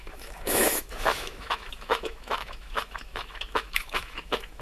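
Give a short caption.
Close-up eating sounds of a person biting and chewing enoki mushrooms from a chili-oil broth: a quick, irregular run of crisp chewing clicks with several louder bites.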